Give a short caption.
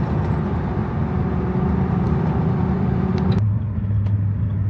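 A motor vehicle's engine running with a steady low drone.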